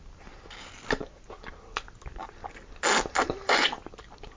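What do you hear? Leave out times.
Close-up eating sounds: a person biting and chewing mutton curry with rice, with wet chewing and irregular crunchy bites.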